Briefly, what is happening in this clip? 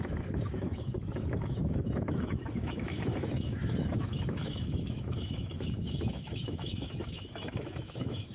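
Camel-drawn wooden cart rolling along a dirt track, rattling and clattering over the ruts as the camel walks.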